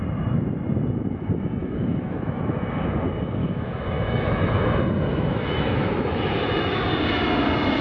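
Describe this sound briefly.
Boeing 777-200ER airliner on landing approach flying low overhead.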